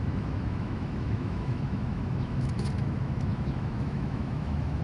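Steady low outdoor rumble, with a few faint sharp ticks about halfway through.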